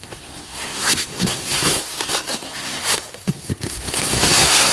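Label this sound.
sleeping bag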